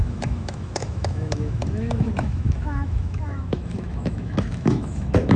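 Voices of people talking in the background, over a steady run of light taps and clicks, two or three a second, with a few louder knocks near the end.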